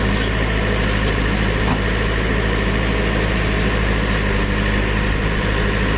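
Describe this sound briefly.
Heavy diesel engine running steadily.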